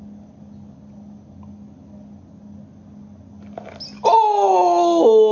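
A man's long, drawn-out exclamation, like a drawn-out "whoa", breaking in suddenly about four seconds in and sliding steadily down in pitch over about three seconds, as a Goliath bird eater tarantula seizes a live pinkie mouse.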